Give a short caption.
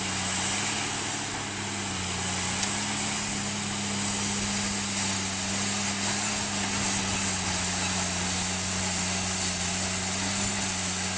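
Komatsu PC300 hydraulic excavator's diesel engine running steadily at working speed while loading coal, its note sagging briefly now and then as the hydraulics take load.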